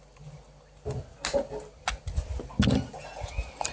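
Sharp clicks and light knocks from a small plastic battery alarm clock and screwdriver being handled: about four clicks roughly a second apart, starting about a second in, the loudest one a dull knock.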